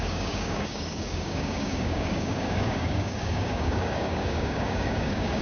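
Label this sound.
freight train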